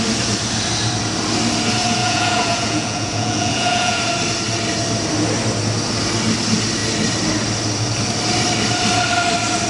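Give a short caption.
ICE 3 high-speed electric train moving along the platform close by: a steady whine from its traction equipment at several pitches over the rumble of the wheels.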